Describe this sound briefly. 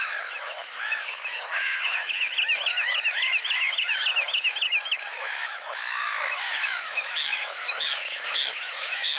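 Dense wetland chorus of croaking frogs mixed with bird chirps and calls, many voices overlapping throughout, with recurring runs of rapid trilled notes.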